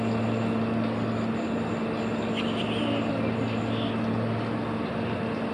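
A steady machine hum with a constant low drone.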